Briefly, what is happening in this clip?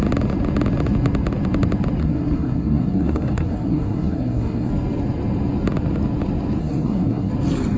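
Turboprop engine noise inside the cabin of a small commuter plane taxiing after landing.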